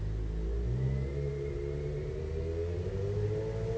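An engine running, its pitch rising slowly and steadily.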